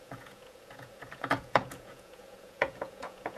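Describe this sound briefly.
Light, sharp clicks and taps from handling fly-tying tools and materials at the vise.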